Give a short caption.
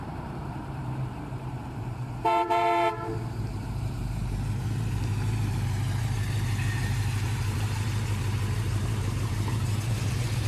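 1967 Ford Mustang's 302 V8 driving past.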